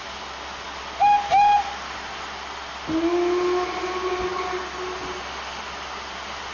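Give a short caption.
Steam locomotive standing and hissing steadily.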